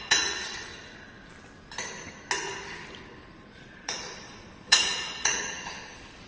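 Metal spoon clinking against a ceramic bowl while mixing a salad: about seven bright, ringing clinks at irregular intervals, each dying away quickly.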